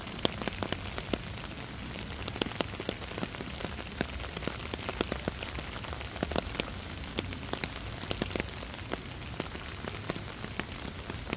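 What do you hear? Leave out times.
Steady rain falling: a constant hiss scattered with many sharp individual drop hits close by.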